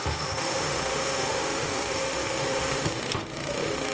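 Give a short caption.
Cockpit noise of a Gulfstream II-SP with its Rolls-Royce Spey turbofan engines running at idle.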